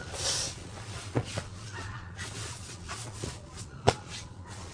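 Rustling and swishing of a thick quilted comforter being folded and rolled up by hand, with a few light knocks on the cargo floor; one sharp knock about four seconds in is the loudest.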